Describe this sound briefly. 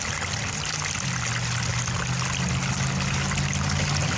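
A small cascade of water trickling and splashing over a low earthy ledge into a shallow pool, a steady, even patter.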